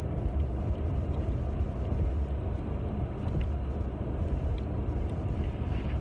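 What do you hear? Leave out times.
Steady low rumble of road and engine noise inside a moving car's cabin.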